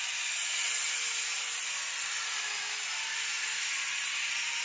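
Small handheld chainsaw running steadily as its chain cuts a tree branch: an even, high-pitched hiss with a faint steady hum underneath.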